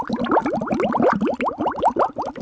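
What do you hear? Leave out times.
Loud, continuous bubbling: a rapid run of short plops that each rise in pitch, like liquid gurgling.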